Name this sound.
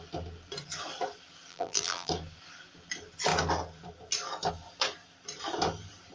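spatula stirring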